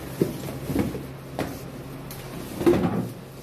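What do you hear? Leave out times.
Plastic supplement tubs bumping and knocking as they are handled out of a cardboard box and set down on a tiled floor: a scatter of irregular knocks and thuds.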